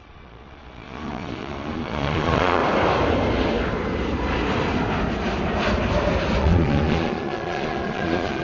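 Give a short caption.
Jet engines of a twin-engine Airbus A321 airliner at takeoff thrust as it climbs away.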